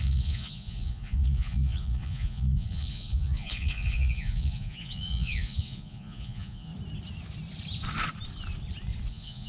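Wind gusting on the microphone, with thin, high chirping calls, some sliding downward, scattered through it, and two sharp clicks, about three and a half seconds in and again about seven and a half seconds in.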